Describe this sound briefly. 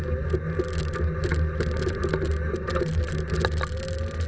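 Fiat Seicento rally car's engine running hard, heard from inside the stripped cabin. Sharp knocks and rattles from the car's shell come through now and then.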